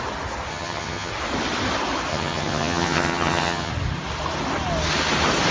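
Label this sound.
ocean waves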